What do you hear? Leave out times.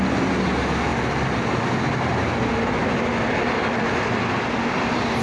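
Two-car Tokyu Car-built Cleveland RTA Red Line rapid transit train pulling out and running away down the track.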